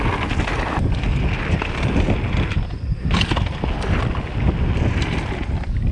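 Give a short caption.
Mountain bike riding fast over a dirt singletrack trail: wind rushing over the microphone with the rumble of tyres on dirt and rattling knocks from the bike over bumps.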